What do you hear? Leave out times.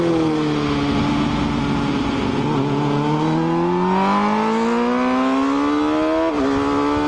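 Onboard sound of a sport motorcycle's engine at track speed. Its pitch rises repeatedly under acceleration and falls as the rider brakes and shifts down for corners.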